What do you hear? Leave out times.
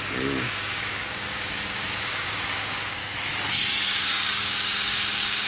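Tankless gas water heater (geyser) running with water flowing through it.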